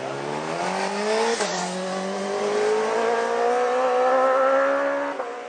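Road-racing motorcycle engine accelerating hard out of a hairpin. Its pitch climbs, dips briefly at an upshift about one and a half seconds in, then rises steadily through the next gear before falling away near the end.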